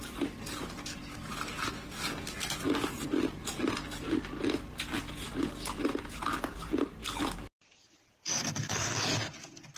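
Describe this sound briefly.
Close-up crunching of ice being chewed, with crisp clicks.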